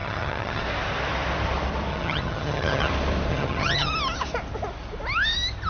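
Two short, high, wavering cries a little over a second apart in the second half, over a steady rushing hiss.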